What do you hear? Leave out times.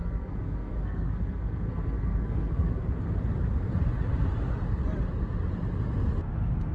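Steady road noise from inside a moving car: a low rumble of tyres and engine with a hiss over it.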